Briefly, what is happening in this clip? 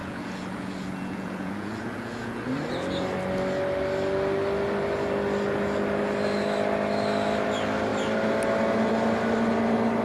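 Bass boat's outboard motor running low.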